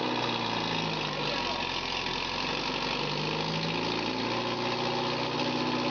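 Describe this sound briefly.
Water-cooled engine on a test stand running just after its first start, its speed drifting down and up as the throttle is worked by hand.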